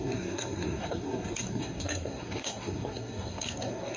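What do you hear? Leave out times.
Close-up mouth sounds of eating: chewing and biting food, stuffed paratha among it, with many short wet clicks and smacks.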